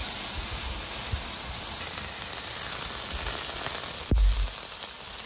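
Freshly smashed thin beef burger patties sizzling steadily on a hot flat-top griddle. A single sharp knock about four seconds in.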